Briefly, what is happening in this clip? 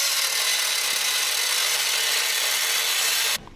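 Handheld angle grinder cutting through the metal tubing of a UTV roll cage: a loud, steady grind, the motor's whine dipping slightly as the disc bites.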